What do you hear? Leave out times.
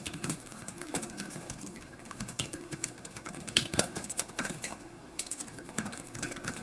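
Fast, continuous typing on a Lenovo ThinkPad X1 Carbon laptop keyboard: a quiet, dense run of light key clicks from its scissor-switch keys.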